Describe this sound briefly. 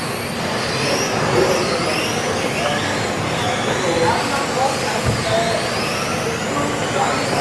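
Several 1:10 electric RC touring cars racing, their motors whining up and down in pitch over and over as they accelerate and brake through the corners, over a hum of voices in the hall.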